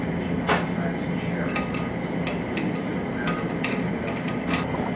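Light metal clinks and taps of steel head bolts and hand tools being handled and set into the cylinder head of a 2001 Yamaha R6 engine: a dozen or so sharp, irregular clicks, the loudest about two-thirds of a second in and near the end, over a steady low hum.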